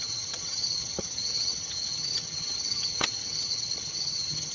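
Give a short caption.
Night chorus of crickets: a high, evenly pulsing trill over a steady higher-pitched drone, with small crackles and pops scattered throughout from a campfire burned down to glowing embers.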